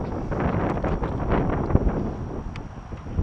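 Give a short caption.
Gusty wind buffeting the camera microphone, a loud rumbling noise that rises and falls, with a few small clicks as the transmitter strap is handled.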